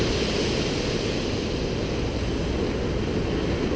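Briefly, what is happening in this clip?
Steady rushing beach noise of surf mixed with wind buffeting the microphone, with no distinct sounds standing out.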